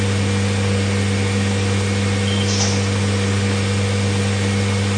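A steady low electrical hum that does not change, with one brief high sound about two seconds in.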